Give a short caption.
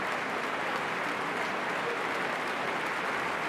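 Large concert-hall audience applauding steadily: a standing ovation.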